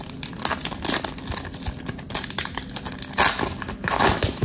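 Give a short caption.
Plastic wrapper of a Mosaic basketball cello pack being torn open and crinkled by hand.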